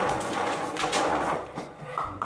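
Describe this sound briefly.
Plastic toy ATV pushed back and forth across a tabletop.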